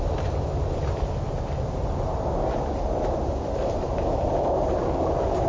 chinchilla listening/recording. recorded on a zoom h4n pro handy recorder
NM, USA, 25 June 2018